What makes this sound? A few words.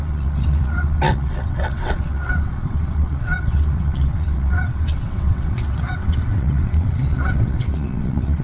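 goose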